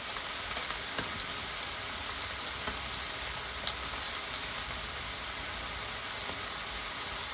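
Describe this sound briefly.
Lamb chops sizzling between the hot plates of a Tefal Optigrill Elite contact grill, cooking from frozen: a steady, even hiss with occasional faint crackles.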